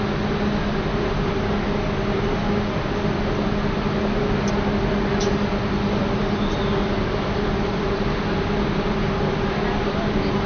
paris, rer station, noisy le grand mont d èst
in a subway station, waiting for train, the constant moor sound of a waiting train, train arrives
international cityscapes - social ambiences and topographic field recordings